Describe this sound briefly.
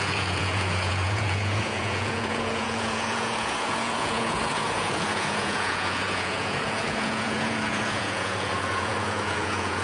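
HO-scale model diesel locomotives running on the layout track: a steady electric-motor whir and the rattle of wheels on rail, which swell and fade several times as the trains come closer and pass away.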